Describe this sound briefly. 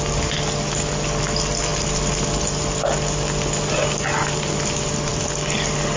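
Unniyappam batter frying in hot sunflower oil in the cavities of a cast-iron unniyappam pan: a faint steady sizzle with small crackles.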